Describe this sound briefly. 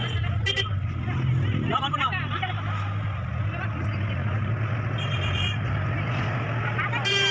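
Auto-rickshaw engine running steadily under way, heard from inside the cab.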